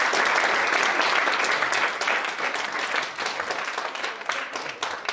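Small seated audience applauding, loud at first and gradually thinning out and fading over the last few seconds.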